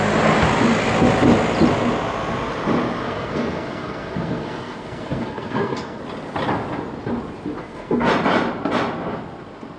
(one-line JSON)
{"title": "Gdańsk, Poland - Most / Bridge 2", "date": "2015-06-08 12:20:00", "description": "Most / Bridge 2 rec. Rafał Kołacki", "latitude": "54.34", "longitude": "18.83", "timezone": "Europe/Warsaw"}